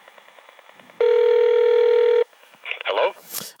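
Telephone line as a call goes through: faint crackle, then a single steady ring tone lasting just over a second, heard by the caller while it rings at the other end. A voice comes on the line just before the end.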